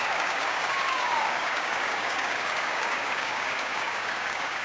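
Audience applauding steadily, the applause slowly dying down toward the end.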